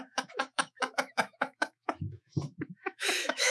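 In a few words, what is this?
laughter and cough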